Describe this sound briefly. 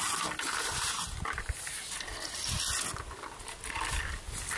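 Blueberry shrubs, leaves and dry twigs rustling and crackling in irregular bursts as berries are picked from them.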